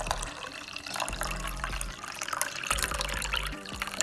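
Hot tea pouring from a plastic teapot into a ceramic mug, a steady stream of liquid filling the cup.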